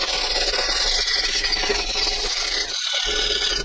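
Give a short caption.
Hand wire brush scrubbing back and forth over the metal deck of a Shanks 553HRS mower, a steady scratchy scraping with a few short breaks between strokes, cleaning the deck down to prepare it for paint.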